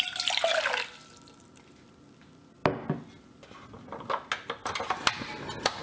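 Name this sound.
pouring liquid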